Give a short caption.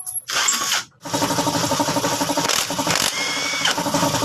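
Cordless impact wrench running in several short bursts.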